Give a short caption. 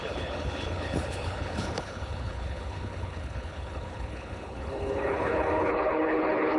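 Amtrak passenger train rolling away, its low rumble fading, with a couple of clanks.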